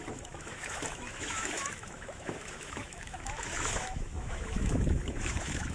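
Wind rumbling on a phone's microphone over the wash of shallow sea water, growing louder about three and a half seconds in.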